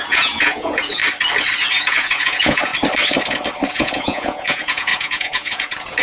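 Kitchen knife chopping onion on a plastic cutting board: quick, irregular taps of the blade on the board, several a second, stopping just before the end.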